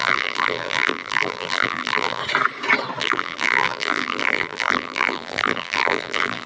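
Cow being milked by hand into a steel bucket: jets of milk squirting into the pail in a steady rhythm, about two to three squirts a second.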